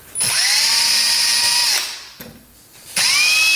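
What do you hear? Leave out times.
Cordless drill boring pilot holes through a jig into a veneered door: two short runs, each spinning up to a steady whine and winding down.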